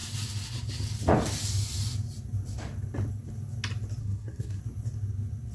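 Large sheets of drawing paper rustling and sliding over a wooden workbench as they are shuffled, loudest about one and a half seconds in. After that come a few light taps, over a steady low hum.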